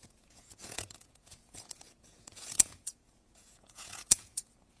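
Scissors snipping through paper: a series of short, sharp cuts, the loudest about three seconds in and again just after four seconds.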